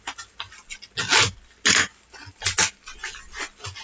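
A small tape-wrapped package being slit and torn open by hand: a run of short, irregular scratchy crackles of tape and plastic wrapping, the loudest about two seconds in.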